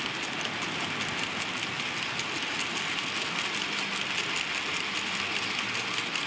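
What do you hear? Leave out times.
OO gauge model train, a steam locomotive hauling mineral wagons, running along garden track.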